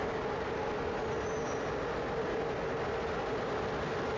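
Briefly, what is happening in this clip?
Locomotive-hauled passenger train rolling past close by, a loud steady rumble of wheels on rail.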